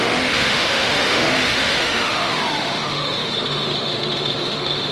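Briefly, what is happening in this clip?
Lexus SC400's 1UZ-FE V8 running on a newly fitted fuel pump.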